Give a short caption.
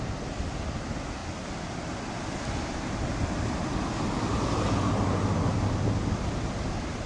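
Water released through a dam's gates rushing and churning in the river below, a steady noise with wind on the microphone.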